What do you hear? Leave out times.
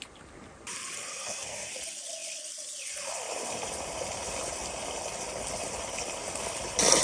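A stream of water pouring and splashing down between two stones into a channel in the ground.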